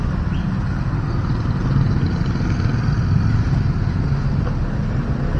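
Steady low rumble of motor vehicle engines.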